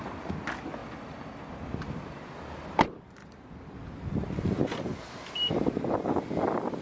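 Parking-lot car noise, a low steady rumble, with a single sharp click about halfway through.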